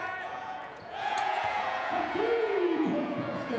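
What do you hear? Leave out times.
Basketball being dribbled and bouncing on a hardwood gym court amid crowd voices and shouts in the gym.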